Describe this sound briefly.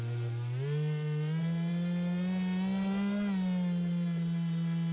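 Electric motor of a radio-controlled model boat whining steadily at cruise, heard from on board.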